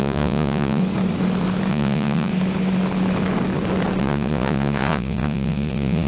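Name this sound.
jet boat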